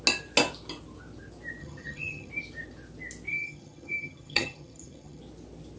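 A utensil clinks against a glass bowl as grated marinated carrots are scooped out: two sharp clinks near the start and one more about two-thirds of the way in. In between comes a run of faint, short, high chirps.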